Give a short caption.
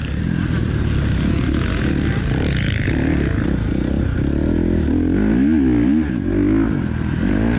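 Motocross bike engine heard on board, revving up and dropping back again and again as the rider works through corners and ruts.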